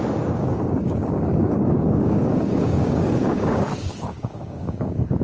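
Wind buffeting the microphone over small waves washing and fizzing onto a sandy shore. There is a brief brighter hiss about four seconds in.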